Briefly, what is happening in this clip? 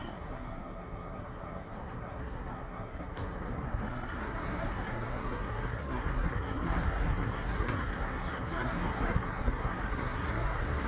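Wind buffeting the microphone of a camera on a moving bicycle, with tyre and street-traffic noise.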